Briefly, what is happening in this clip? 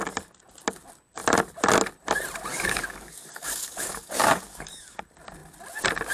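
Redcat Gen7 radio-controlled crawler driving in stops and starts, its electric motor and geared drivetrain whining in short bursts mixed with scraping and crunching from the tyres and chassis.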